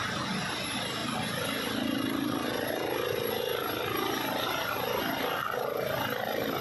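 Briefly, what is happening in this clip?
Airbus H135 P3 helicopter running on the ground before takeoff, its main rotor turning.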